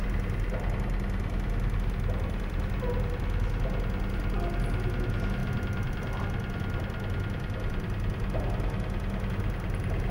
Musée d'Art Moderne et Contemporain, Strasbourg, Frankreich - Musée d'Art Moderne et Contemporain, Trames alternées
a work of kinetic art by Julio Le Parc, called Trames alternées. A polished dented metal disc kinked backwards along the middle line, rotating around an axis in a box with stripe patterns on its walls, creating changing patterns on the surface of the metal. Note the sound of the escalator in the background. Recorded with an Olympus LS 12 Recorder using the built-in microphones
France métropolitaine, France